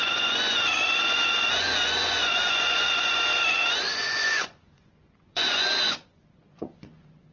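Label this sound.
drill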